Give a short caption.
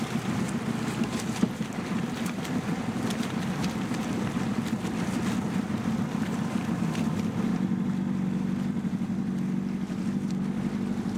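Motorboat engine running steadily, with water rushing past the hull and wind on the microphone.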